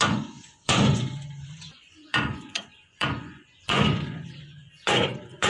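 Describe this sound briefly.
Steel hammer striking the steel steering linkage at a tractor's front wheel.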